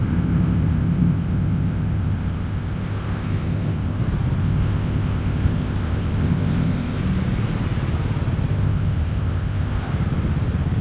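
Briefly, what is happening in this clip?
Motorbike running at a steady pace, a continuous low rumble with road noise and no letting up.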